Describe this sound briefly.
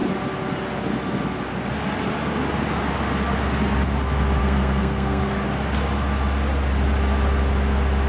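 Aerial boom lift's engine running with a steady drone, its pitch and level shifting a few times.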